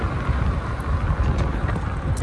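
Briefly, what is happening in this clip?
Wind rumbling over the microphone, with road noise, while riding an electric bicycle: a steady low rush with a few faint ticks.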